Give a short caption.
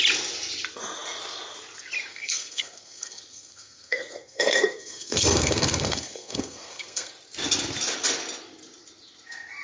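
Caged budgerigars chirping now and then.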